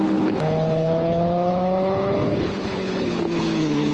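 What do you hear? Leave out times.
Sport-bike engines running hard at a steady pitch as the group cruises.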